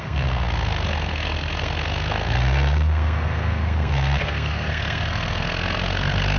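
Bulldozer engine running hard under load as it pushes over a tree, its note shifting up and down a few times.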